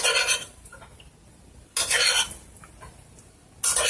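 A metal utensil scraping around the inside of a stainless steel saucepan, stirring pasta into thick clam chowder: three short scraping strokes about two seconds apart.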